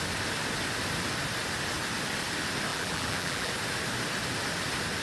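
Steady, even rushing of a waterfall, a hiss-like roar of falling water with no change in pitch or rhythm.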